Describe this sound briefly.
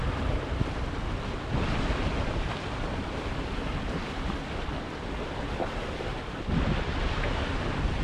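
Wind buffeting the microphone and water rushing past the hulls of a Hobie Getaway beach catamaran under sail, steady throughout.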